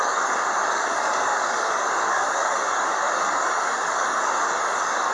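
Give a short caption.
Steady hiss of heavy rain with the constant running of an idling Metra MP36 diesel locomotive mixed in, unchanging throughout.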